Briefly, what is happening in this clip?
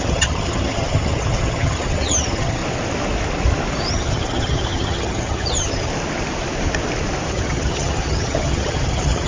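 Footsteps on a footbridge of loose wooden poles, with scattered knocks and clicks as the poles shift underfoot, over a faint steady outdoor hiss.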